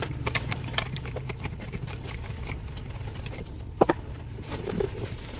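Small clicks and taps of an electric skateboard's wheel, belt guard and hand tools being handled on a wooden workbench, with one sharper knock about three and a half seconds in.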